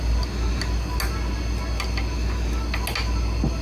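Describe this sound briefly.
Irregular light clicks and ticks from a lathe tailstock handwheel being turned a little at a time to press pen parts together. They run over a steady low hum.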